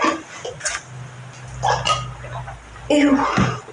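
A person swallowing a drink in faint gulps, quiet apart from a low drone in the middle, then a disgusted "ew" near the end.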